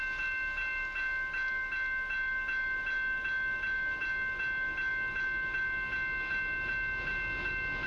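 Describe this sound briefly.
Railway level crossing warning bell ringing steadily with rapid, even strokes, warning of an approaching train.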